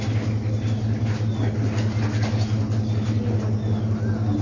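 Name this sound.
birds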